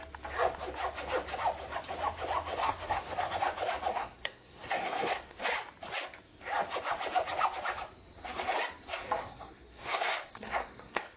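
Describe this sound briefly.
A spoon scraping and stirring pineapple pulp against the mesh of a plastic sieve in quick, irregular strokes while straining the juice.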